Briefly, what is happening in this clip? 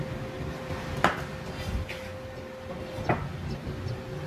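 Metal hand tools clinking and knocking against a steel trolley axle beam: scattered sharp clinks.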